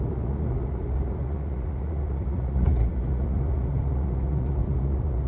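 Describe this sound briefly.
2020 Honda Fit's 1.5-litre four-cylinder engine and road noise while driving.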